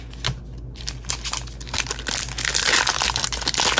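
A few light clicks of cards being handled, then the foil wrapper of a Magic: The Gathering collector booster pack crinkling as it is torn open, loudest near the end.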